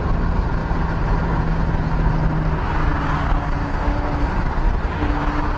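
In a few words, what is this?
car engine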